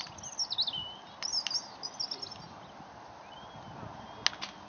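Thatched roof and timbers of a roundhouse burning, with a steady rush of flame and sharp crackles and pops every second or so, the loudest near the end. A small bird sings high sweeping phrases over it in the first half.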